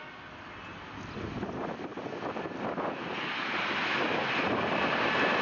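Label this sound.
train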